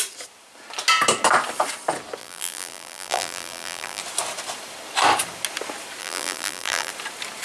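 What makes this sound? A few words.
hand tools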